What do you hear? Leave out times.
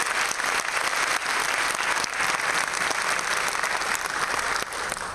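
Concert-hall audience applauding.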